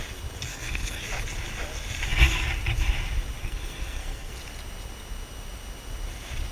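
Wind buffeting the microphone as a fluctuating low rumble, with scattered crunching and rustling that is densest in the first half and loudest about two and a half seconds in.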